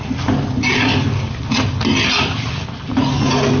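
A slotted metal spatula scraping and stirring thick paneer-and-pea gravy in a metal kadhai, in several strokes.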